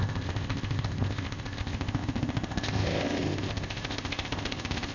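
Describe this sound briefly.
Yamaha Raptor 700 sport ATV's single-cylinder four-stroke engine running under throttle along a dirt trail, revving up and down as it rides.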